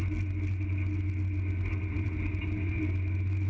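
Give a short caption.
A vehicle's engine running at steady revs while driving over a gravel dirt road, with tyres crunching on the gravel.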